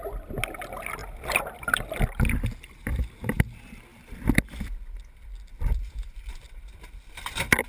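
Sea water splashing and sloshing against a boat's hull, with irregular knocks and thumps, as a big swordfish is gaffed and hauled up the side of the boat.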